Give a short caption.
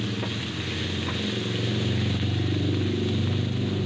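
Onions sizzling in hot oil in a wok as a wooden spatula stirs them.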